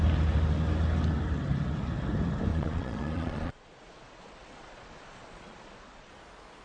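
A boat engine running steadily under wind and water noise. About three and a half seconds in it cuts off abruptly to a faint, steady hiss.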